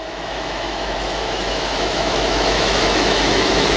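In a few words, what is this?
freight train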